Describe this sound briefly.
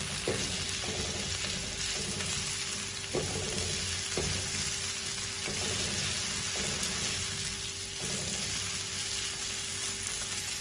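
Diced potatoes, cherry tomatoes and bell pepper sizzling in olive oil in a frying pan, stirred with a silicone spatula that scrapes and knocks against the pan now and then.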